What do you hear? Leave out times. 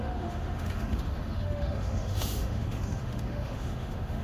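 A motor-driven siren winds up.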